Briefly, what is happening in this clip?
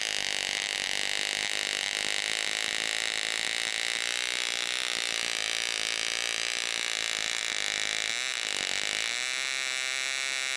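A 1973 Fox 29 two-stroke model glow engine.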